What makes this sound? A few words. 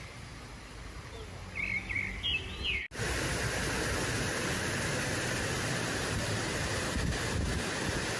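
bird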